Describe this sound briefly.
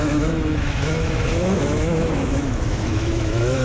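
KTM 250 SX two-stroke single-cylinder motocross engine, heard close from the rider's onboard camera, revving up and down over and over as the bike accelerates, shifts and backs off around the track.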